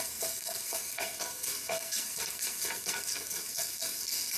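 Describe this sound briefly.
Ground pork sizzling as it browns in a metal pot, stirred and broken up with a spatula that scrapes and taps against the pot again and again.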